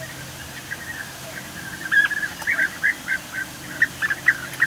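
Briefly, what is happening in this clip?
European bee-eaters calling.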